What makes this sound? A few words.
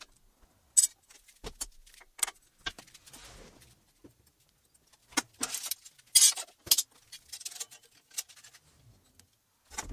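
chop saw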